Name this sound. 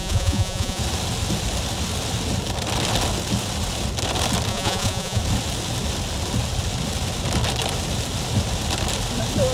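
rain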